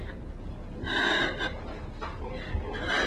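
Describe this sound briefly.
A woman crying.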